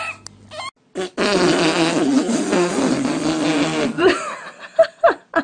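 A baby's brief whimper, then a long, wobbling fart sound lasting nearly three seconds, followed by a few short sliding voice sounds.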